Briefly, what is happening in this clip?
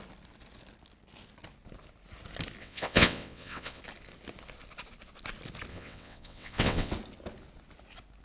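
Plastic bag and white foam packing wrap rustling and crinkling as a parcel is unwrapped by hand. There are three louder crackles.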